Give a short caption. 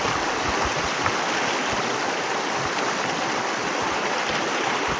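Small mountain creek rushing over rocks.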